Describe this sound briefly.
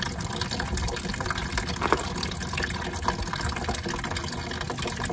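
Trapped water draining out of a hole drilled in a fiberglass boat hull and splashing into a plastic bucket: the sign of water sitting under the floor in the foam-filled hull.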